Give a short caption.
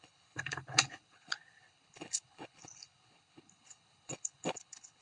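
Scissors snipping at a strand of knitting yarn.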